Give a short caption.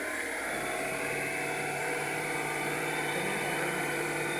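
Mitsubishi Mirage's small petrol engine idling steadily after a jump start from a portable jump starter; the battery had only been drained.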